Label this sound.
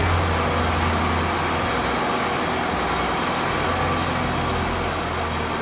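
tractor engine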